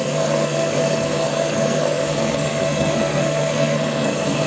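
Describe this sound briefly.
Metal lathe running under power, turning a steel shaft with a carbide-insert tool: a steady higher whine over a lower hum.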